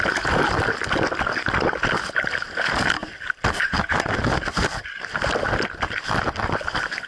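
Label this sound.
dog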